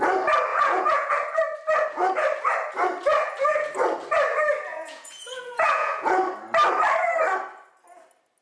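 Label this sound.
dog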